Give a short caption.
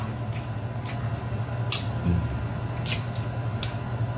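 Crab-leg shells being cracked and picked apart by hand: scattered soft clicks.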